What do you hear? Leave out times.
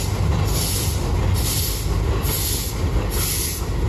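Steam locomotive working a passenger train.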